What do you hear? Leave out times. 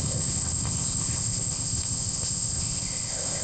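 A steady, high-pitched chorus of insects drones without a break.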